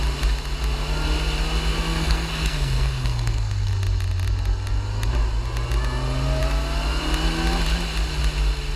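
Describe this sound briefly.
Car engine driven hard through an autocross course, its pitch climbing, dropping and climbing again as the driver accelerates and lifts between cones, over a heavy constant low rumble.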